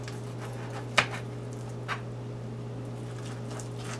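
A knife cutting through cooked barbecue spare ribs: a sharp click of the blade about a second in and a softer one about a second later, with faint scrapes, over a steady low hum.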